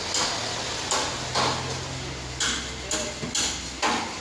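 Footsteps clicking on a tiled floor, about two steps a second with one longer pause, over a low steady hum.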